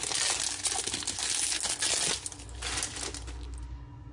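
Wrapper of a 2024 Topps Series 1 baseball card pack crinkling in bursts as it is torn open and crumpled by hand. The crinkling stops about two and a half seconds in.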